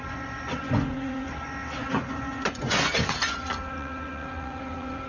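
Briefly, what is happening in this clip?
Hydraulic scrap metal baler: the electric-motor hydraulic pump runs steadily with a humming whine.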